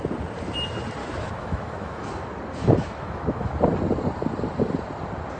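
City street traffic noise, steady, with one short high beep about half a second in and a few low thumps between two and a half and four and a half seconds in.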